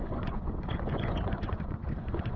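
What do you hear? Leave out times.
Wind buffeting the microphone in a steady, loud rumble, with many small clicks and knocks scattered through it.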